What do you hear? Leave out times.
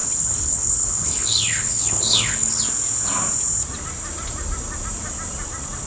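Bush ambience: a steady high insect drone, with a bird's descending whistles repeating in short series.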